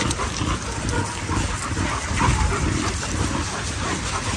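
Dogs at play heard faintly, with breathing and small sounds of movement over a low rumble; no barking.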